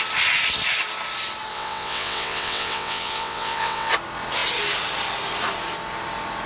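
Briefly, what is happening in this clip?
Water jetting from a spray lance onto an air conditioner's heat-exchanger fins.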